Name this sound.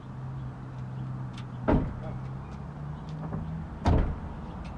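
bang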